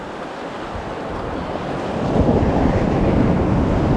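Surf washing up the beach, mixed with wind buffeting the microphone; the noise grows louder about two seconds in.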